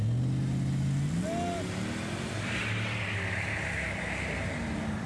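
A vehicle engine revving hard as it pulls away, its pitch climbing over the first second and a half and then settling lower, with a rushing hiss for about two seconds in the middle.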